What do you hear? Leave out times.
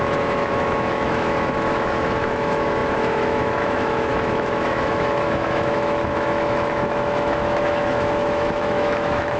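Rinker 242 Captiva's sterndrive engine running the boat at speed.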